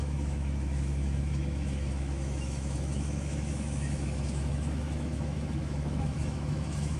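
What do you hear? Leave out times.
Komatsu D85 crawler bulldozer's diesel engine running steadily with a low drone as the machine travels.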